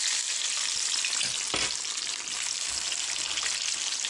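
Cornmeal-coated crappie chunks frying in hot grease in a cast iron frying pan: a steady sizzle with small crackling pops, and one dull knock a little under two seconds in.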